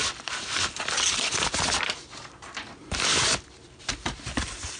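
Paper and cardboard mailing packaging, a padded kraft mailer and a USPS Priority Mail flat rate box, being torn open and handled: irregular rustling and crinkling with bursts of tearing, the loudest about three seconds in.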